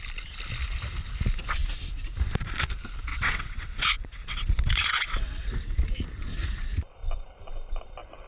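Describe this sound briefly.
Sea water lapping and sloshing against a small boat's hull, with wind on the microphone.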